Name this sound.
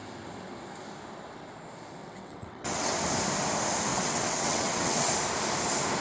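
train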